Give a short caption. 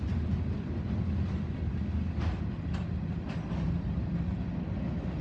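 Freight train cars, mostly covered hoppers, rolling steadily past: a continuous low rumble of steel wheels on rail with scattered sharp clicks and clanks.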